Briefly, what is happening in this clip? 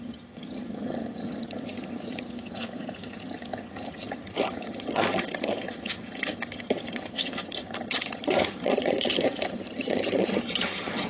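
Domestic cat purring steadily while eating from a glass bowl, with scattered crunching and small clicks of feeding.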